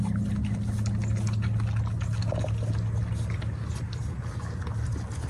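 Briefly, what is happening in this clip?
Donkey feeding at the ground close by, with chewing and snuffling sounds.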